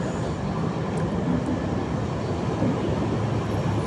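Steady low rumble of background traffic.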